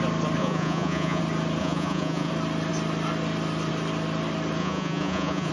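Steady engine-like mechanical drone holding one pitch throughout, over a constant rushing noise.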